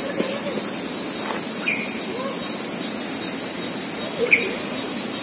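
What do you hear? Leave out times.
Steady chorus of insects in tropical riverside forest, a continuous high-pitched buzz, with a few faint short chirps now and then.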